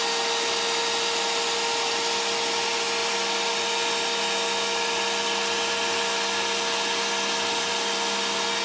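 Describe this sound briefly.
One-horsepower router on a CNC machine switching on sharply and running steadily at high speed as its bit cuts a 3 mm deep groove in PVC lumber.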